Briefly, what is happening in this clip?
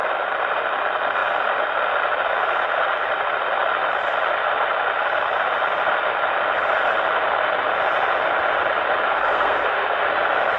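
Boeing 747-400's four jet engines on final approach, a steady whine and rush that grows slowly louder as the jet nears.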